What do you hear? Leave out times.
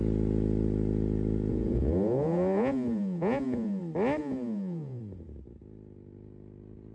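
Kawasaki Ninja ZX-6R's 636 cc inline-four idling steadily through an M4 aftermarket slip-on exhaust.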